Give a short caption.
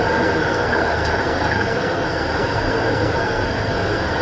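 Beechcraft King Air's twin PT6A turboprop engines running steadily at taxi power, heard from inside the cockpit.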